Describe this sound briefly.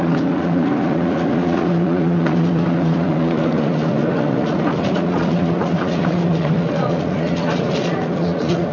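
Bus engine running steadily under way, heard from inside the bus near the front.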